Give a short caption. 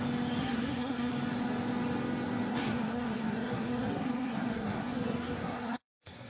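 A steady mechanical hum with a constant low tone over even background noise.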